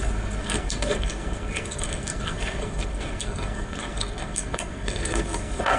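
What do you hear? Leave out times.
A person eating with her fingers: faint chewing and mouth smacks with scattered sharp clicks.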